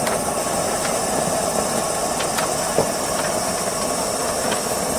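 Coleman NorthStar dual-fuel pressure lantern burning with a steady hiss from its pressurized burner, crickets chirping in the background. A faint click about three seconds in.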